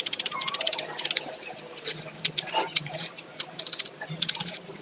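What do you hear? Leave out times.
Felting needle stabbing wool into a foam pad, a rapid run of soft, scratchy pokes in bursts with short pauses, as the wool is felted down.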